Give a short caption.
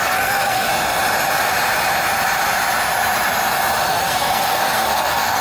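Electric heat gun running steadily, held close to a sun-faded plastic fairing: an even rush of blown air with a faint whine.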